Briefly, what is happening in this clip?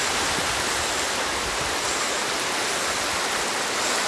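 Steady rushing of running water, even and unbroken.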